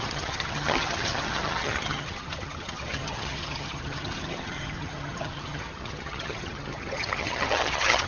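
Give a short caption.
Deep-sea underwater ambience: a steady low rush of water noise.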